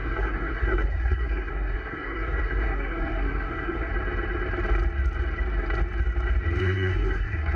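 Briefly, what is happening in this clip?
Motorcycle engines running as a group of bikes pulls away and rides along the street, heard from a camera mounted on one of the motorcycles, with a steady low rumble throughout.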